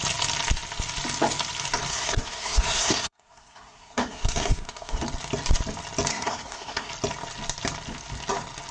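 Sliced onions sizzling in hot oil in a kadhai, stirred with a steel ladle that scrapes and clinks against the pan. The sound cuts out abruptly for under a second about three seconds in, then the frying and ladle clinks resume.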